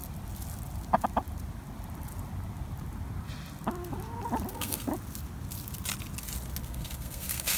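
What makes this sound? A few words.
chicken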